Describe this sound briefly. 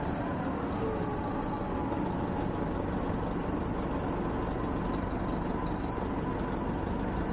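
Transit bus heard from on board, its Detroit Diesel Series 50 four-cylinder diesel and Allison transmission running steadily under way, with a whine that rises and falls a few times.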